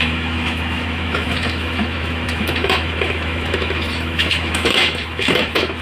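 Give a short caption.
The retractable chrome tube-frame footrest of an executive office chair being pulled out from under the seat, giving several sharp metal clacks and rattles.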